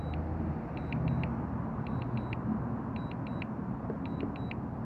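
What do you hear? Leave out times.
Drone remote controller sounding its low-battery warning.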